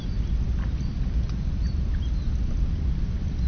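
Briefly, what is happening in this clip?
Insects trilling.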